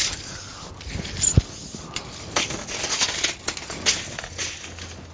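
Irregular clicks, scrapes and rustles of a measuring tool being handled while the wall's height is measured, with a dull knock about a second in.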